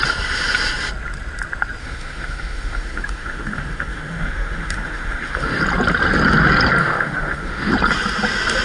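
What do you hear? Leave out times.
Scuba diver's regulator breathing heard underwater: a hissing inhale.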